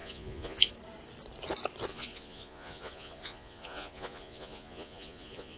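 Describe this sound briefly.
Close-miked chewing and biting: a woman eating spicy pork and green chili peppers, with irregular wet mouth clicks and soft crunches.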